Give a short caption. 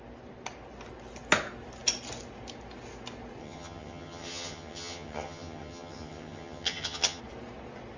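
Steel parts clinking and clanking together with a short bell-like ring.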